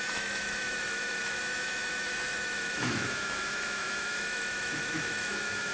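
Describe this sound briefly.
Steady electrical mains hum with a thin, steady high-pitched whine over it, as from a microphone or sound-system chain.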